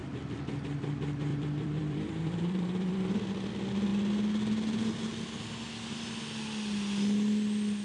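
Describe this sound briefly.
Diesel pickup truck at full throttle pulling a weight-transfer sled.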